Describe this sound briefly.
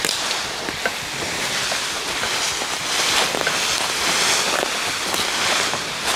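Spruce boughs dragged and laid onto a pile over dry leaf litter.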